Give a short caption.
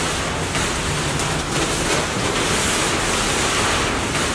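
Large sheet of plastic dust sheeting rustling as it is pulled down off the church organ's pipes.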